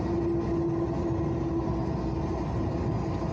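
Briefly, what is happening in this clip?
Truck engine and tyre noise on wet asphalt heard from inside the cab while driving: a steady drone whose engine note slowly drops in pitch over the span.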